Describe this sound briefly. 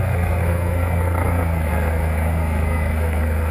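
Jet ski engine running under way over water rushing from the wake.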